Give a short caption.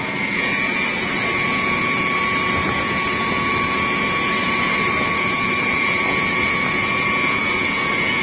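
Fire engine pump running at steady high revs: a constant drone with a high-pitched whine over a wash of noise.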